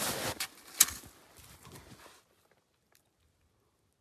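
Crunching and rustling of a person moving in snow, with a sharp click about a second in; it stops after about two and a half seconds.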